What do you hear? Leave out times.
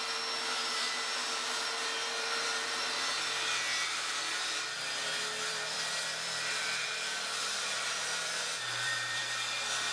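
Electric power saw cutting a long straight line through a sheet of OSB sheathing.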